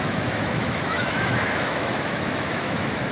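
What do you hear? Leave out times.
Sea surf washing in, a steady rushing wash of waves, with wind buffeting the microphone.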